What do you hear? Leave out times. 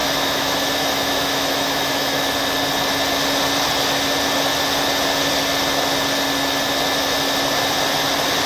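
Twin-engine radio-controlled plane's motors and propellers running at a steady pitch, heard through the onboard camera with a rush of air under the hum.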